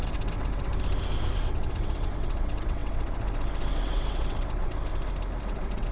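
Steady low engine drone and rumble of a truck, heard from inside the cab, with a light hiss over it.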